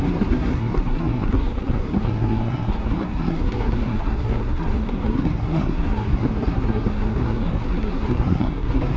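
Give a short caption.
Royal Enfield Himalayan single-cylinder motorcycle cruising at a steady road speed: a constant rush of wind and engine noise, heaviest in the low end, with no change in pace.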